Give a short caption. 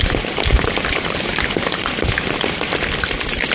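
Steady rain, a hiss of rainfall with many separate drops striking close by as irregular sharp clicks throughout.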